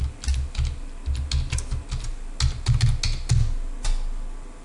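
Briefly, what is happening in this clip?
Typing on a computer keyboard: quick, irregular keystrokes with dull thumps.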